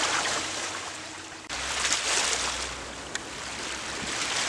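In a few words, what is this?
sea waves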